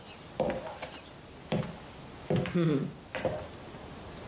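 Several sharp clicks or taps at irregular intervals, with a woman's brief wordless vocal sounds alongside two of them.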